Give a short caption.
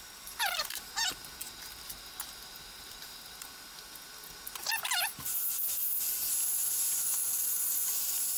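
Hand work on a plastic 1/10-scale RC Jeep body: scattered clicks and rattles of small plastic parts and a screwdriver, with a few short squeaks that slide down in pitch.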